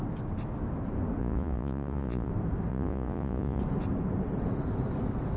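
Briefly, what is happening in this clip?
Steady rumble of road traffic on the bridge overhead.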